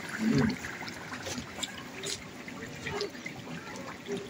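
Carnitas pork simmering in lard in a large metal pot: faint bubbling with scattered small crackles.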